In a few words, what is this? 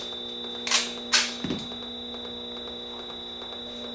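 adhesive tape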